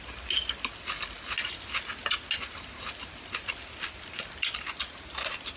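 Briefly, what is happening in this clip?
Close-up eating of glass-noodle salad with raw cucumber.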